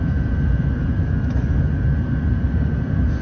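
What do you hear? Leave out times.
Jet engines of an Airbus A380, Rolls-Royce Trent 900s, running steadily: a loud low rumble with a thin whine held on one pitch above it.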